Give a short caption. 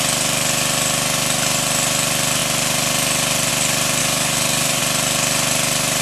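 Small engine-driven water pump running steadily as it pumps water out of a pool, with water gushing from its discharge hose.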